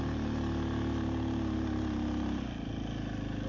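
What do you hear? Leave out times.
Aeon Crossland 300 ATV engine running under way.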